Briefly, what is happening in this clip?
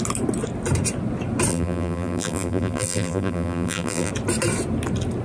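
A person chewing broccoli close to the microphone: irregular wet mouth clicks and chewing noises.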